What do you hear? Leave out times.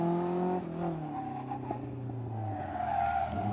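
Rally cars driven hard, one after another: engines climbing and dropping in pitch again and again through the gears, with some tyre squeal.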